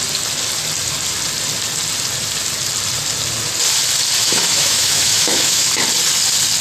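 Onions, tomatoes and green chillies sizzling in hot oil in an aluminium karahi. About four seconds in, the sizzle grows louder as a wooden spoon stirs them, and the spoon knocks against the pan three times.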